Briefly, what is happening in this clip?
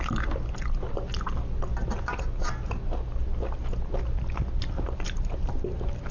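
Close-miked chewing and wet mouth sounds of a person eating spicy stir-fried pork with rice, with scattered sharp clicks of a metal spoon against the pan and bowl.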